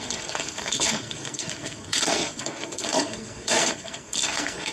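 A metal spatula scraping and knocking against a steel wok while stirring crabs in sauce: irregular scrapes and clanks, the loudest about two seconds in and again a little later.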